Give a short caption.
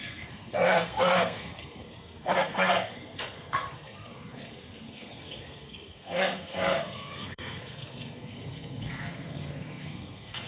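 Domestic geese calling: several short honks, mostly in pairs.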